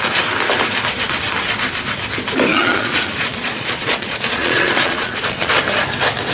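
A hand rubbing thick shaving-soap lather into a full beard: a faint, continuous crackle of many tiny clicks from the foam.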